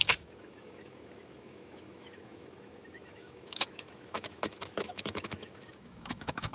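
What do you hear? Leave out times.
Slime being pressed, squeezed and poked by hand, giving dense runs of sharp crackling clicks and pops from trapped air, with quieter stretches in between.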